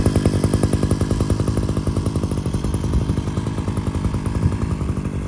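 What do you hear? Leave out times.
Wild Badger 52cc two-stroke brush cutter engine running at a steady high speed.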